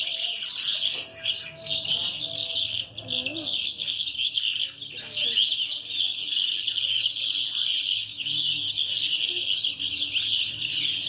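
Many small birds chirping in a dense, unbroken chorus of high, quick notes.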